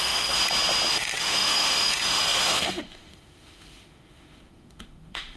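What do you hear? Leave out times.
Cordless drill, set in reverse, spinning a homemade axial flux alternator rotor.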